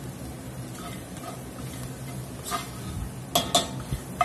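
Diced onion, peppers and ground chili spices sizzling in oil in an enameled cast-iron Dutch oven as the spices toast, while a metal spoon stirs and scrapes them. A few sharp clinks come from the spoon striking the pot, the two loudest close together about three and a half seconds in.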